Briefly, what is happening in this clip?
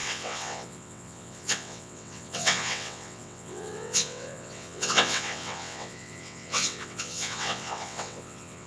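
A spatula scraping and knocking against a metal pot as macaroni is stirred and tossed.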